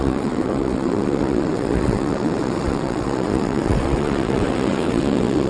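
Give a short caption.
Wind rumbling on a GoPro Hero 2's microphone over the wash of breaking surf, steady throughout.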